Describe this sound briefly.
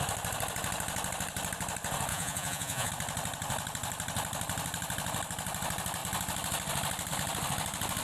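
The 12 HP single-cylinder diesel engine of a two-wheel power tiller runs steadily under load as it puddles a flooded paddy, its firing strokes coming as a rapid, even beat.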